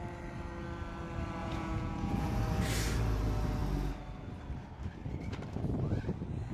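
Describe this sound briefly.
Fire engine's diesel engine running as it rolls past, its pitch falling slowly as it slows, over a low rumble.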